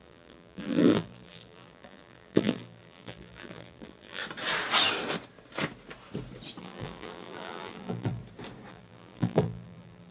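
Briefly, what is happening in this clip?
A taped cardboard case being slit open with a blade and unpacked: irregular scrapes and rustles of cardboard and packing tape, with sharp knocks as the boxes inside are handled and set down.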